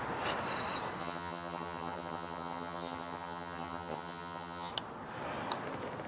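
Crickets chirping: a faint, steady, high-pitched pulsing trill.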